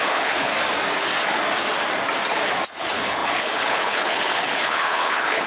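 Industrial overlock machine (serger) running in spells as fabric is fed through it, over a steady background din. The sound dips briefly about two and a half seconds in.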